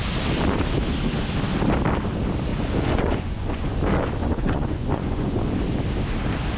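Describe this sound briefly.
Heavy wind noise buffeting the microphone: a loud, steady rumble that wavers slightly in strength throughout.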